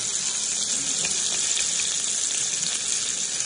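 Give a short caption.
Steady hiss throughout, with a few faint light clicks of a knife and fork against a ceramic plate as a steak is cut.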